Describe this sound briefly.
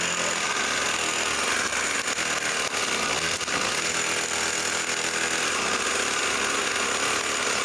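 49cc two-stroke mini motocross bike engine running steadily.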